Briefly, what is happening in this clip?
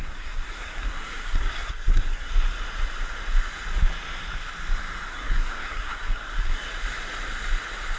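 Wind buffeting the microphone in irregular low rumbles, over the steady wash of small surf breaking on a sandy beach.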